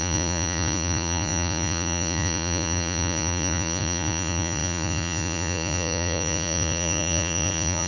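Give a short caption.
Hotpoint WMA30 washing machine on an interim spin: a steady high whine over a low hum.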